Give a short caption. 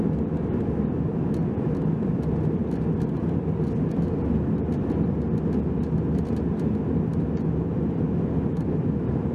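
Steady cabin noise of an Airbus A320-200 in climb, heard from inside the cabin: a constant low roar of engines and airflow.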